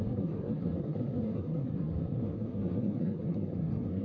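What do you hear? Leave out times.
Airbus A319 jet engines at takeoff thrust heard from inside the passenger cabin during the takeoff roll: a steady, loud, low noise with the rumble of the wheels on the runway.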